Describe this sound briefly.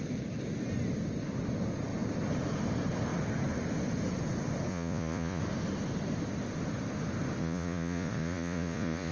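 Heavy ocean surf breaking and washing up a sandy beach: a continuous rushing wash of water.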